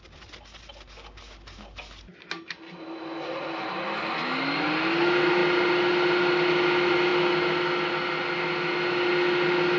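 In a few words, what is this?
lathe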